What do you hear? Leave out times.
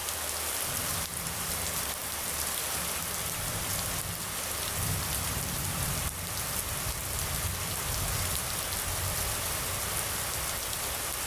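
Steady rain falling on a wet street, an even hiss, with a low rumble underneath that swells and fades.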